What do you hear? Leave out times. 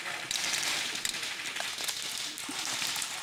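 Airsoft guns firing in repeated bursts of rapid shots, with single sharp cracks in between.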